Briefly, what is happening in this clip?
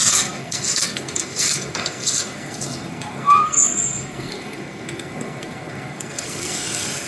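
Light metallic clinks, knocks and scrapes as a bowl on a metal trivet is handled with a long kiln fork and slid into an electric enamelling kiln, with a couple of short metal-on-metal squeaks.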